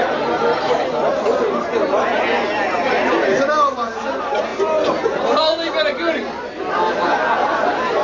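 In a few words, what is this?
crowd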